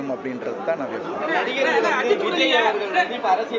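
Speech only: several people talking at once, voices overlapping in a room.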